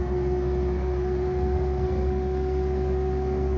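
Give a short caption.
Bus engine and drivetrain heard from inside the passenger cabin: a deep rumble with a steady whine that creeps up in pitch while the bus cruises.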